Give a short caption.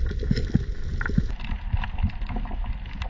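Water rushing and gurgling against a camera in the water, a deep churning noise with scattered sharp clicks and knocks.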